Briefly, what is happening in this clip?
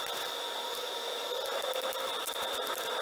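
Flexcut detail knife cutting basswood by hand.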